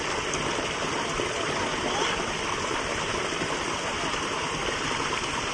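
Water flowing steadily along a concrete irrigation channel, an even running-water sound with no breaks.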